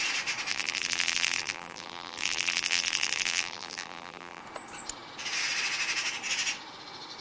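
Harsh, raspy screeching from birds in three bursts of one to two seconds each, with thin, high, falling calls in the quieter gaps between.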